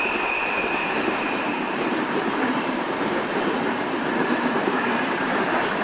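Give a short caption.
SBB Re 460 electric locomotive and its EW IV coaches passing close by, climbing the grade, with a dense rumble of wheels on rail and a rhythmic wheel clatter.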